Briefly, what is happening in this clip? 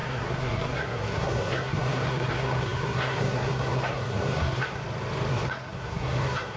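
High-pressure water jet from a pressure-washer wand spraying the streetcar track bed, an even hiss over a steady low motor hum.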